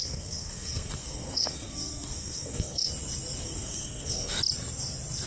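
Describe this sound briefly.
Crickets chirping.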